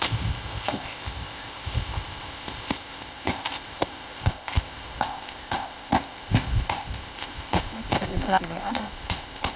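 Machete blade chopping into a hollow wooden log to open up a wild bee nest: a few sharp chops at first, a pause, then a steady run of chops about two to three a second from about three seconds in.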